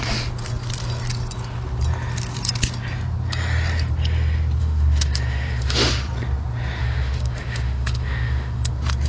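Metal trad climbing gear racked on a harness, carabiners and cams, clinking and jangling in scattered clicks as the climber moves, over a steady low rumble.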